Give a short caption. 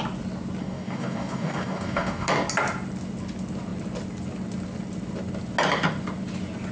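Wooden spoon stirring and scraping fresh pasta around a frying pan on a gas hob.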